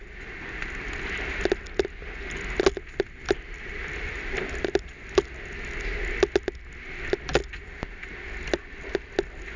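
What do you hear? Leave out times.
Steady Jeep engine and cabin noise from inside the vehicle, with frequent irregular, sharp chattering taps of a camera knocking against the front windshield.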